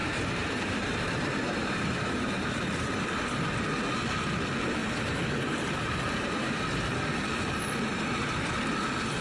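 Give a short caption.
Water-balanced funicular car running down its steep track: a steady rumble and rattle of the wheels on the rails.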